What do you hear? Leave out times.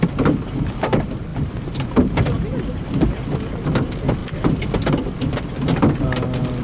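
Golf-ball-sized hail pelting down: a dense, irregular clatter of sharp knocks over a steady rain-like hiss.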